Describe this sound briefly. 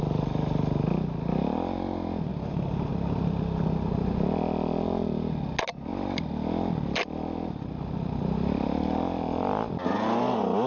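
Off-road dirt bike engine running under the rider on a rough trail, its pitch rising and falling with the throttle, with a few sharp knocks along the way.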